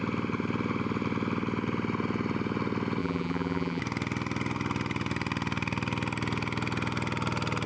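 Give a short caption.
Single-cylinder Kubota RV125 diesel engine of a two-wheel walking tractor running steadily under load in deep mud, with a fast, even firing beat.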